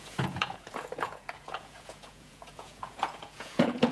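A cloth tablecloth rustling and flapping as it is shaken out and spread over a table, with scattered light knocks and clicks. The loudest flap comes near the end.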